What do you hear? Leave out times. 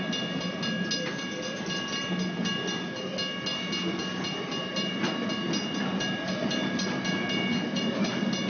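Container freight train rolling past at a level crossing.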